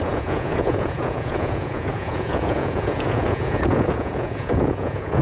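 Passenger train running at speed, heard from inside the coach: a steady rumble of wheels on rails with short irregular knocks and wind buffeting the microphone.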